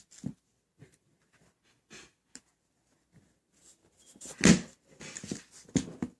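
Handling noise: scattered soft rustles and light knocks as a sneaker is turned over by hand above its cardboard shoebox, with one louder short noise about four and a half seconds in.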